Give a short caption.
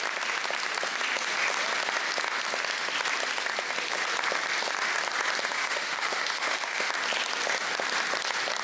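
Audience applauding: dense, even clapping that keeps up without a break.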